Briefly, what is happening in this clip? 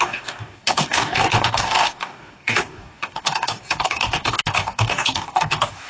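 Computer keyboard typing in quick runs of keystrokes, broken by short pauses.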